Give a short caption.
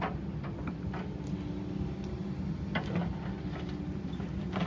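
Kobelco ED160 Blade Runner excavator running steadily as it works, its dozer blade pushing soil and roots.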